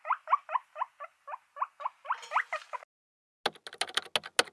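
Guinea pig wheeking: short rising squeaks about four a second, growing into a few longer, louder calls before stopping about three seconds in. Then a quick run of keyboard typing clicks.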